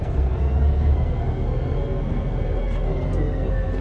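Montana 5740 tractor's diesel engine running steadily, heard from the operator's seat, with a faint high whine over the low rumble.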